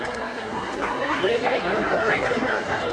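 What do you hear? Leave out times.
Crowd chatter: many people talking at once in a room, a steady babble of overlapping conversations with no single voice standing out.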